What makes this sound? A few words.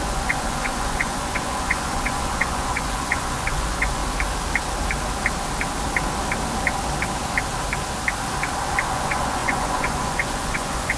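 turn signal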